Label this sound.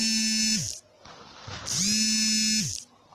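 electric motor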